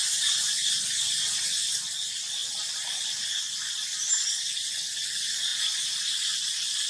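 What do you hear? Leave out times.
Steady, high-pitched chorus of insects buzzing without a break.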